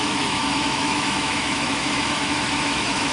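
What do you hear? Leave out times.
Large stationary sawmill saw running steadily while it rips a log lengthwise, a constant mechanical drone with a steady whine on top.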